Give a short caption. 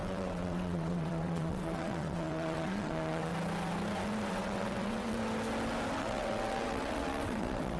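Onboard sound of a Volkswagen GLI race car's turbocharged four-cylinder engine working hard through corners, loud inside the cabin.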